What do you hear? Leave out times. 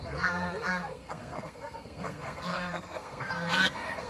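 A flock of domestic geese honking again and again, many calls overlapping, with a few sharper, louder honks standing out here and there.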